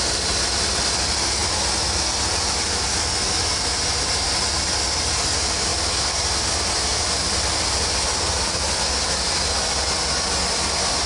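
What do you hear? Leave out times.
Sealine SC29 motor cruiser under way, heard from the helm: the steady drone of its Volvo Penta engine under a continuous rush of wind and water, holding a constant level throughout.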